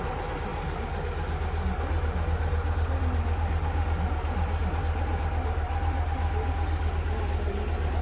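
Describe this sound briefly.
Victory Vision motorcycle's 106-cubic-inch V-twin idling steadily through an aftermarket premium exhaust.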